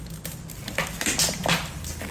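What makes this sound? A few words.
utensils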